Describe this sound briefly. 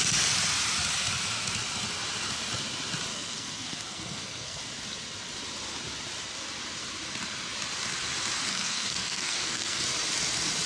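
KATO N-gauge 185 series model train running on sectional track.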